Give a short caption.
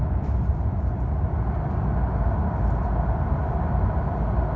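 Steady running noise of a Shinkansen bullet train at speed in a tunnel, heard from inside the passenger cabin: a deep rumble under a dense hiss.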